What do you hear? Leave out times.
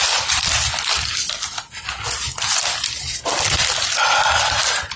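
Green masking tape being pulled off the roll and torn into strips, with newspaper crinkling as it is crumpled and taped around a plastic bottle. The crackling comes in irregular bursts with short pauses between.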